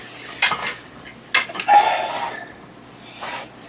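Small objects and tools being handled on a workbench: a few light clicks and knocks, with a short scrape about two seconds in.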